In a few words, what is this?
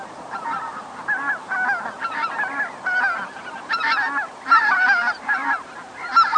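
goose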